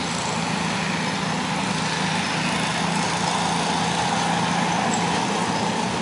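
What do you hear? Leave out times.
Road traffic.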